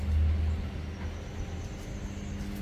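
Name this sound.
knocks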